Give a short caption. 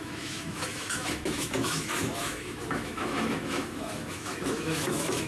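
Hands handling a laptop.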